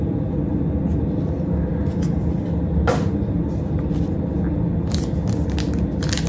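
Trading cards and a foil card-pack wrapper being handled over a low steady hum, with a soft tap a little past two and a half seconds in and crisp crinkling of the wrapper near the end.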